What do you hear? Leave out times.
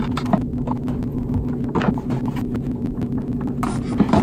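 Hand screwdriver driving the three screws that hold the plastic motor cover on a Suncast Aquawinder hose reel: a run of small irregular clicks and ticks.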